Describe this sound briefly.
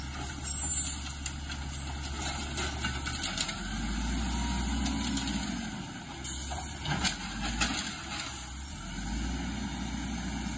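Automated side-loader garbage truck's diesel engine running, revving up and easing back several times as it works the lifting arm and pulls along the curb. There are a few sharp clanks from the arm and carts.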